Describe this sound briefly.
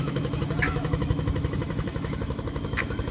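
Motorboat engine running steadily with a rapid, even pulsing beat.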